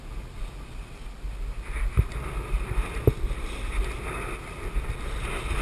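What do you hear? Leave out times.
Wind rushing over the microphone of a camera worn by a speed wing pilot, growing steadily louder as he launches and picks up airspeed, with a few short knocks in it.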